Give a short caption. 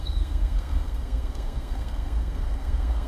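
A wooden spoon stirring goulash in a cast-iron Dutch oven.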